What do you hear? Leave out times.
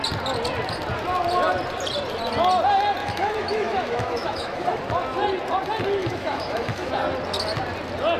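Live basketball game sound in a large arena: a basketball bouncing on the hardwood court amid indistinct calls and chatter from players and spectators.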